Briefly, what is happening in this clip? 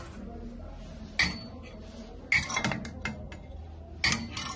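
Stainless steel cocktail shaker cups clinking and knocking against each other and against the metal clamps of an electric milk tea shaker machine as they are fitted in. Several sharp metallic knocks with lighter rattles between.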